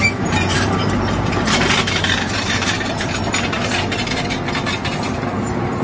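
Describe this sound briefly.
Bulldozer's diesel engine running under load as it pushes stone, with frequent knocks and clatter from the machine and rock.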